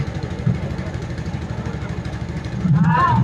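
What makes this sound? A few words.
volleyball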